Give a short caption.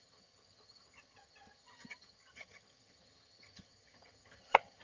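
Knife chopping on a cutting board: a few scattered knocks.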